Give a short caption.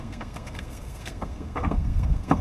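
Square downpipe knocking and scraping in a run of separate clatters as it is lifted and fed into place.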